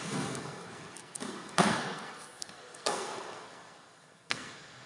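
A basketball hitting hard surfaces about five times at irregular spacing, each sharp thud trailing off in a long echo around the gym; the loudest comes about one and a half seconds in.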